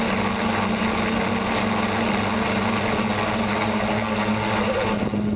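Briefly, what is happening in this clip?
Steady drone of the camera-carrying model aircraft's motor and propeller, holding one pitch throughout.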